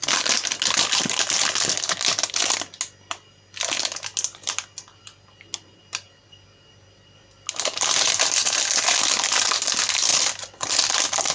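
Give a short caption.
Metallised plastic snack wrapper crinkling and crackling in the hands as it is handled and torn open, in several bursts with pauses and scattered small crackles between them.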